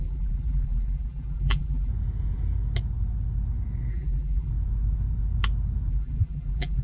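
Four sharp clicks, in two pairs a little over a second apart, over a low steady hum, from a 2020–2021 Ford Super Duty 6.7L Powerstroke while an SCT X4 programmer flashes a custom tune into it. This clicking is normal during the tune-loading process.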